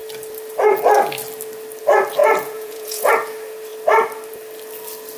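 A dog barking six times in short calls, mostly in quick pairs, over a steady electrical hum.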